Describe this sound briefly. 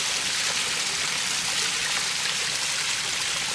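Small backyard pond waterfall spilling over stacked stones into the pond.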